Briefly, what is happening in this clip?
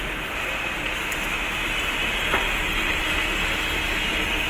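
Steady low rumble of a Kolkata Metro train running.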